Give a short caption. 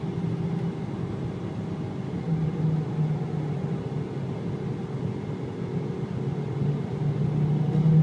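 Engine and road noise of a military patrol vehicle, heard from inside as it drives, a steady low drone whose pitch drifts up and down slightly as the speed changes.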